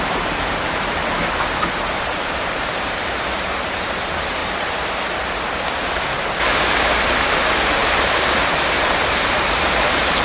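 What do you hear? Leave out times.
Steady rushing of a river in flood, swollen and fast after heavy rain.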